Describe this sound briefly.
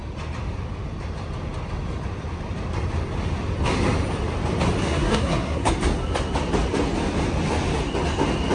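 New York City subway train pulling into the station.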